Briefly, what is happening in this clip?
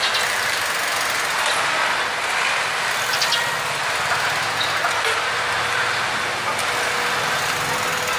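Foxter FT301 mountain bike rolling on concrete and braking.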